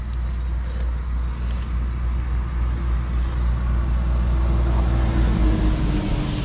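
A motor vehicle passing on the road close by, a low rumble with tyre and engine noise that grows louder over the last few seconds.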